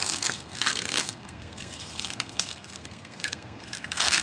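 Clear protective plastic film being peeled off a graphics card's fan shroud and handled, crinkling and tearing in bursts. The loudest stretch is the first second, with another burst near the end.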